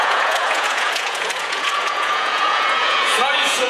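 Theatre audience applauding and cheering, a dense clatter of clapping, with a man's voice rising over it near the end.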